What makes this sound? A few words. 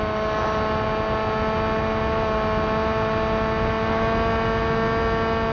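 RC plane motor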